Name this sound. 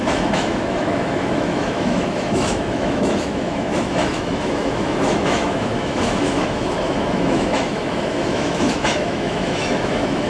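train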